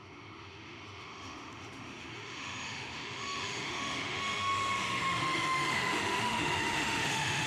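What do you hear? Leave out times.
Airbus A320neo's CFM LEAP-1A turbofans at takeoff power as the jet rolls past on its takeoff run.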